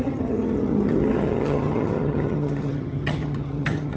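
Kone machine-room-less traction elevator running: a steady low mechanical hum with a faint whine, and two short sharp clicks near the end.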